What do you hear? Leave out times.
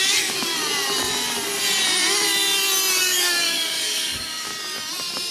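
Several 1/10 scale nitro RC cars' small two-stroke glow engines buzzing at high pitch, each revving up and falling back over and over, their notes overlapping.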